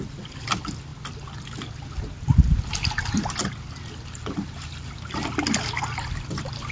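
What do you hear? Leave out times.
Small waves lapping quietly against shore rocks and a small dinghy's hull.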